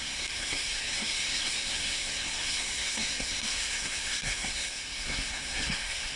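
Bicycle rolling over cobblestone paving: a steady hiss of tyre and road noise, with scattered sharp clicks and knocks as the bike jolts over the setts.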